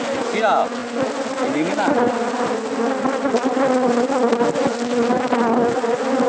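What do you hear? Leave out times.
Honeybees buzzing around an open hive: a loud, steady, many-voiced hum.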